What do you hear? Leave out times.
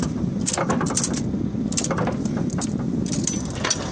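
An engine idles steadily under lashing work on a steel trailer deck.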